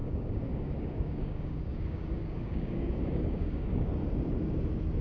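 Steady wind rush buffeting a microphone inside a motorcycle helmet, with the motorcycle's engine running underneath at a steady cruising speed.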